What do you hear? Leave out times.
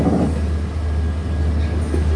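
Passenger train carriages running along the track, heard from on board.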